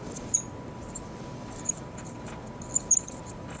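Marker squeaking on a glass lightboard as words are written, in short high chirps: a few at first, then many in quick succession in the second half.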